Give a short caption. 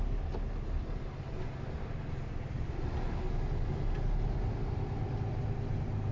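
Cab-interior sound of a Mercedes-Benz Antos 1824 rigid lorry's diesel engine running as the lorry drives slowly, a steady low drone whose strength rises and falls with the engine speed, with road noise underneath.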